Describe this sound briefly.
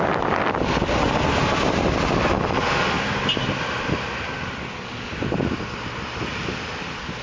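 A tractor towing a silage trailer draws away.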